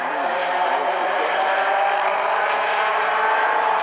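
Several mini stock race cars' engines racing in a pack on an asphalt oval, their pitches rising and falling as the drivers lift and get back on the throttle through the turn.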